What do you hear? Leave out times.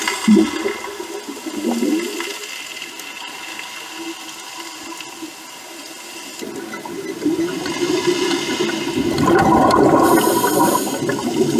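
Underwater sound of a scuba diver breathing through a regulator.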